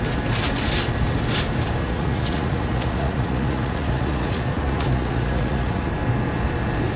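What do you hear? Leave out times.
Steady low hum of an Osaka Metro Chuo Line subway train standing at a station platform, its onboard equipment running while the train waits.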